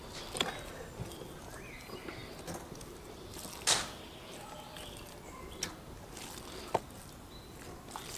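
Knife cutting raw meat on a wooden cutting board: quiet slicing with a few short, sharp clicks and scrapes where the blade meets the board, the loudest about three and a half seconds in.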